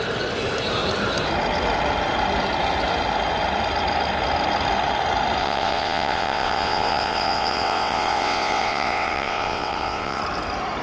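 Briefly the whir of a garden-scale model train running on its track, then, about one and a half seconds in, steady diesel truck engine sound from the sound modules of 1/14-scale RC trucks driving along.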